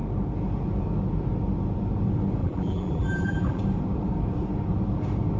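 Alstom Metropolis C830C metro train heard from inside the car while running: a steady low rumble of wheels and running gear under a steady hum, with a short high wheel squeal about three seconds in.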